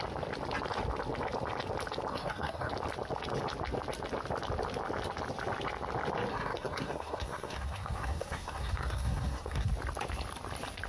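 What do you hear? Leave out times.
Coconut-milk fish curry with green beans bubbling at a rolling boil in a wok, a steady dense crackle of bubbles.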